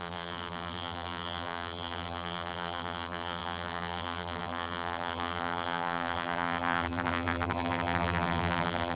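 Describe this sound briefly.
Crickets chirping steadily in a continuous high, pulsing chorus.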